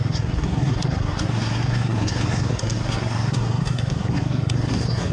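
Riding lawn mower engine running steadily close by with a fast, even pulse, towing a wagon across the forest floor, with scattered sharp clicks over it. The sound drops suddenly near the end.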